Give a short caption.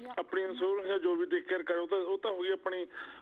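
A caller talking over a telephone line, the voice thin with nothing deep or crisp in it.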